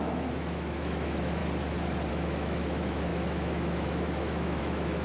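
Diesel train engine running steadily: a constant low drone with an even rushing noise above it.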